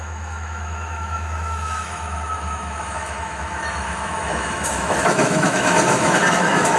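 Norfolk Southern freight train led by an EMD SD60M diesel locomotive approaching and passing close by, its rumble growing steadily louder, then loud wheel-on-rail noise as the locomotive goes past about five seconds in.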